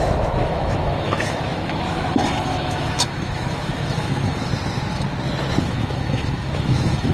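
Steel acetylene cylinder set down on concrete with one sharp metallic clank and a brief ring about two seconds in, followed by a lighter knock. Under it runs a steady low rumble of a vehicle.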